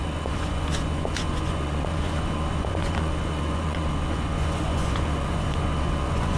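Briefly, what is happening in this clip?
Train station ambience: a steady low machine hum with a few faint clicks and taps scattered through it.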